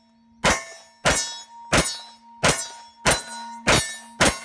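Seven shots in steady semi-automatic fire from a 9mm AR-9 pistol, about one and a half shots a second. A metallic ring hangs on between the shots.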